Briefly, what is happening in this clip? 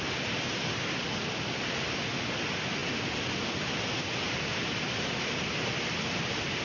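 Steady rushing wind noise from airflow over the onboard camera of an FPV flying-wing plane in flight, an even hiss at constant level throughout.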